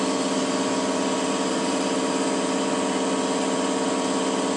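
Woodworking CNC router with an automatic tool changer running with a steady mechanical hum of several even tones over a hiss, holding level with no rise or fall, while it waits between one tool's cut and the next tool change.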